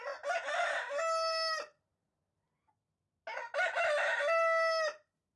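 A rooster crowing twice, each cock-a-doodle-doo lasting nearly two seconds and ending on a long held note, with a silent gap of about a second and a half between them.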